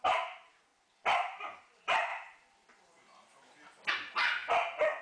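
Samoyeds barking during rough play: sharp barks, three about a second apart, then a quick run of four near the end.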